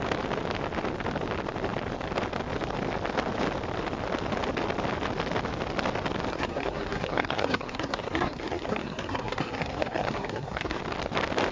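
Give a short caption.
Wind rushing over the microphone of a helmet-mounted action camera that is outside its case, while riding along a road. It is a steady rush that swells and eases.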